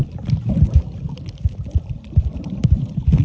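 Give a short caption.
Underwater sound picked up by a snorkeler's camera: a muffled, uneven low rumble of moving water with many scattered sharp clicks and crackles.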